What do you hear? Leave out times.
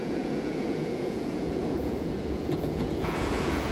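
Durango & Silverton narrow-gauge steam train running on its track, its wheels clicking over the rail joints.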